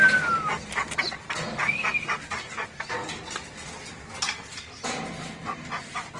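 German shepherds whining and panting: a high whine falling in pitch near the start and another short whine about one and a half seconds in, with scattered sharp clicks.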